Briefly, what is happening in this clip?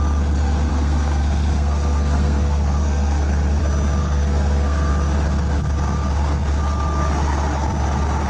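Heavy diesel road-building machinery running, with a reversing alarm beeping in a steady rhythm for most of the first two-thirds.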